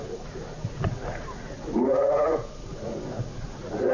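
A man's voice intoning one short, drawn-out phrase about two seconds in, otherwise pausing, over a steady background hiss and low hum.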